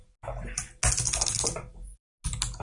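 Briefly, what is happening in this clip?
Typing on a computer keyboard.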